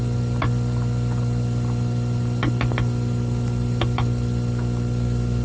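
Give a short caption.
Steady low electrical hum with scattered light clicks and taps.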